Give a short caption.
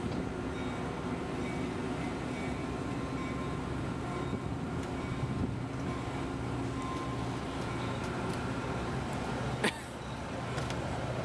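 Metra commuter train standing at a station platform with a steady mechanical hum.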